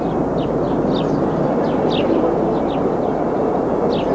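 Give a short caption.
Small birds chirping in many short, irregular calls over a steady rushing background noise.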